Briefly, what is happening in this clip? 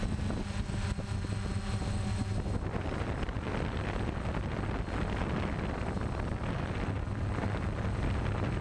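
DJI F550 hexacopter's six electric motors and propellers buzzing steadily, heard through the camera mounted on its frame, with wind buffeting the microphone.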